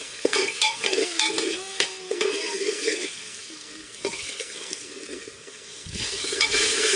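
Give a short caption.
Food sizzling as it fries in a pan while it is stirred and scraped with a spoon, the scraping and sizzling coming in two long louder spells.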